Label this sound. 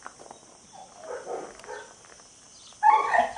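dog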